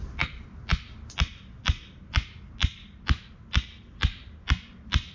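A hatchet striking the top of a wooden stake eleven times, about two blows a second, driving the stake into the ground. Each blow is a sharp knock with a brief ring.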